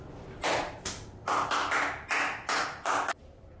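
A quick run of about nine sharp hand claps, roughly three a second, each with a short ringing tail in the small metal elevator car.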